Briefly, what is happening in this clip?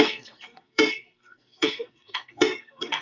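Wheelbarrows struck as percussion instruments.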